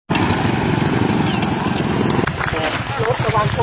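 A motorcycle engine running with a rapid low pulse, which stops abruptly about two and a half seconds in; after that, people talking.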